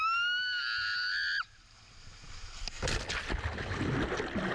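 A person on a water slide gives a high-pitched yell that rises and holds for about a second and a half. About three seconds in the rider splashes into the pool, followed by churning water and bubbling heard from under the water.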